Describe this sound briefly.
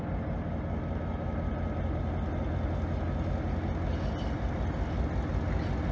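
NOHAB diesel locomotive's EMD 567 two-stroke V16 engine throttling up as it pulls away with a freight train.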